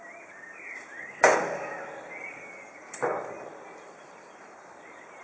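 Two sharp knocks, the first the louder, about two seconds apart, each dying away quickly.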